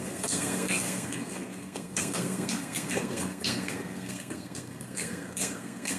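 Forks clicking and scraping on ceramic plates as noodles are twirled and eaten, in irregular small clicks about one to three a second, over a low steady hum.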